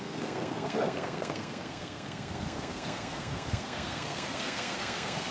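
Two hard-shell suitcases rolling over wet asphalt, making a steady hiss and rumble with a few faint voices early on.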